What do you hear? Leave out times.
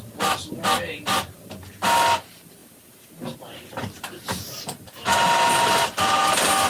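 A printer running.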